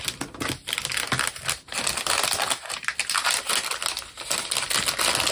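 Clear cellophane packaging crinkling and rustling as a craft kit is packed back into it by hand, with a dense run of small irregular plastic clicks and taps.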